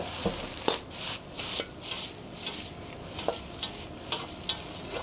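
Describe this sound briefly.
Fried rice with freshly added beaten egg sizzling in a hot steel wok over a gas burner, stirred and scraped with a metal ladle.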